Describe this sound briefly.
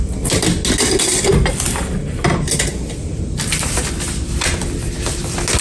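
Clicks and clatter of a stainless steel coffee canister and its lid being opened and handled on a countertop, mixed with the crinkling of a foil coffee bag.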